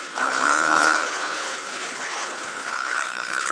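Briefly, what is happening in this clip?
Motocross bike engine heard from on board, revving hard and easing off again and again as the rider accelerates and shifts.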